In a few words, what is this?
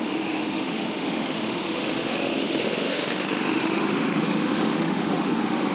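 go-kart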